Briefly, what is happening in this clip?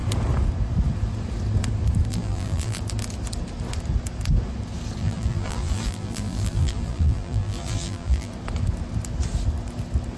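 A small pile of dry kudzu and damp oak leaves burning after a ferro-rod spark, crackling and popping throughout. A low rumble runs underneath.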